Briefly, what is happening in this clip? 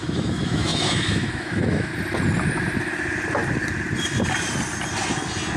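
Automatic cross-cut saw with a pneumatic clamp running with a steady hum while it cuts lumber slabs into firewood.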